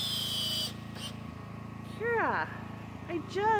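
Cordless power driver running a screw into a deck board, its high motor whine falling in pitch as the screw seats, stopping about half a second in. Then a woman's voice with a few sliding exclamations.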